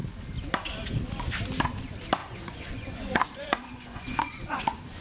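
A handball rally: a string of sharp smacks, as bare hands strike the small rubber ball and the ball hits the wall and the court, at uneven intervals of about half a second to a second.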